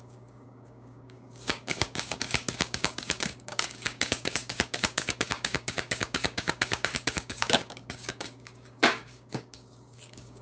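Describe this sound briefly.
A deck of affirmation cards being shuffled by hand. A few single card snaps come first.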